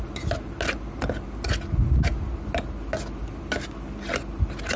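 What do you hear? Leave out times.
Metal spoon stirring thick tomato-chili sambal in a metal pot, with frequent irregular clinks and scrapes of the spoon against the pot as the salt and seasoning are mixed in.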